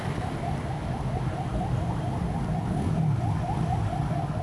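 Heavy rush-hour traffic: a steady low rumble of engines, with a high warbling tone that repeats rapidly, about six times a second, throughout.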